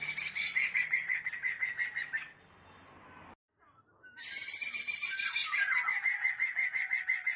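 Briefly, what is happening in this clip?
Poksay mandarin, a laughingthrush, singing long runs of rapid, loud repeated high notes.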